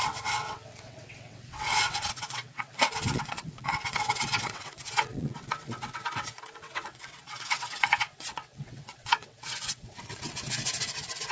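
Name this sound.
scraping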